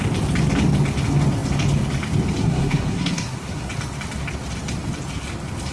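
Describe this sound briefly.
Rain falling steadily, with many small drop ticks.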